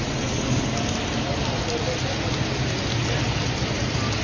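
Rain falling steadily on a wet street, with the low hum of car engines running underneath.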